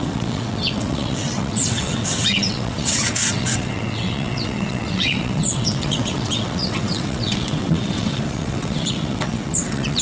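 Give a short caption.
Small songbirds giving scattered short chirps and call notes.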